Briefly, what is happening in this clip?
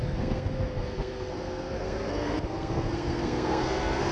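Ducati Multistrada's V-twin engine accelerating hard at high speed.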